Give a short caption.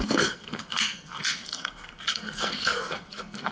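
A person eating noodles: repeated slurps and wet chewing in short irregular strokes.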